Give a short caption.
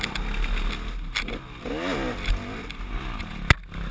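KTM dirt bike engine revving up and falling off again and again as the bike is ridden over a rough trail, with several sharp knocks along the way.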